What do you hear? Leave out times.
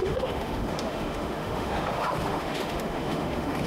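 Calm seawater lapping and gurgling against shoreline rocks.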